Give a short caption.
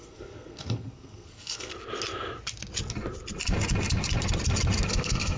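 Screwdriver tamping and twisting brass wool down into a small brass pipe fitting.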